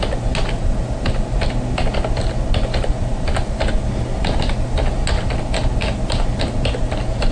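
Typing on a computer keyboard: a run of irregular key clicks over a steady low hum.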